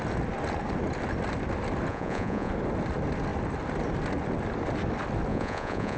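Steady rushing wind on the microphone of a bicycle-mounted action camera while riding, mixed with the rumble of the bike's tyres rolling over brick paving.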